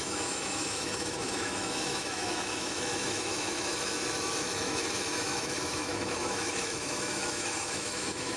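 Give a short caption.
CNC wood lathe running steadily, its cutter machining a wooden workpiece: continuous cutting noise over a steady motor whine.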